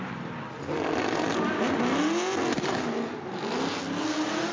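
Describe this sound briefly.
Naturally aspirated LS7 440 V8 (Mast Motorsport) of a Nissan S13 pick-up drift car revving hard in repeated rising and falling bursts while drifting, with tyres squealing and crackles from its backfire/crackle ECU map.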